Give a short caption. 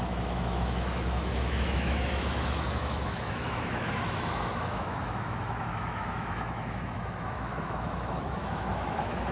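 Highway traffic going by.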